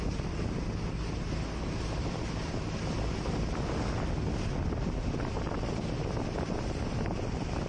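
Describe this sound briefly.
Bangka outrigger boat under way: a steady engine drone under the rush of water along the hull, with wind buffeting the microphone.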